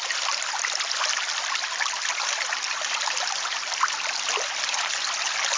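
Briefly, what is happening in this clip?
Shallow river running over stones: a steady rush of water, mostly high and hissy, with many small splashes and trickles.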